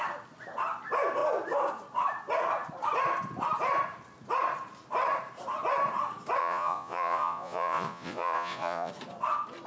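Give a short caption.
Dogs barking in short runs.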